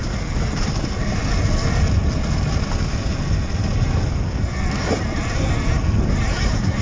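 Riding noise from a Talaria Sting MX4 electric dirt bike on a rough dirt trail: heavy wind rumble on the microphone, with tyres and chassis rattling over the ground. There is no engine note, because the electric drive is near silent.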